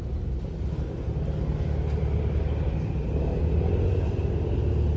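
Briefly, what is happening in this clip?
Low, steady engine rumble of a ferry.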